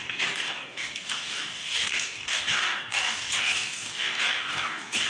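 Irregular light knocks and scraping rustles of handling, a few a second, with no steady sound under them.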